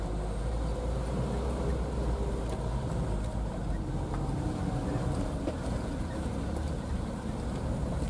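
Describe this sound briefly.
Isuzu Elf minibus's diesel engine running as it drives along a rough, broken road, heard from inside the cab: a steady low rumble with engine tones that slowly rise and fall.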